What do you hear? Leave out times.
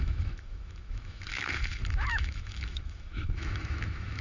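Storm wind buffeting the microphone over the steady noise of heavy surf breaking against a seawall.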